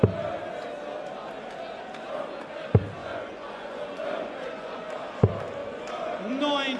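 Three steel-tip darts striking a Unicorn Eclipse bristle dartboard, one at a time about two and a half seconds apart, each a single sharp knock over a low crowd murmur in a large hall.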